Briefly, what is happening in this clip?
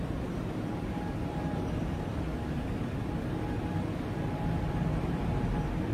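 Steady industrial machine noise from large running machinery: an even rumble and hiss with faint, steady whining tones.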